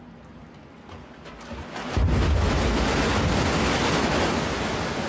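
A man-made tsunami surging down a large wave flume: after a faint, quiet stretch, a sudden loud rush of water with a deep rumble starts about one and a half seconds in, then slowly eases.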